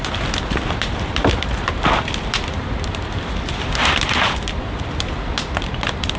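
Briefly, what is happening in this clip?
Open wood campfire crackling.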